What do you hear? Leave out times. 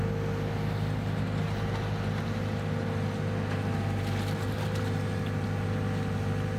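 Excavator's diesel engine and hydraulics running steadily while the bucket digs and lifts muck, heard from the operator's cab. The drone holds steady.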